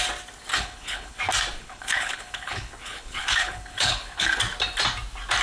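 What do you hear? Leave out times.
Vevor deep-throat shrinker-stretcher working a strip of sheet metal.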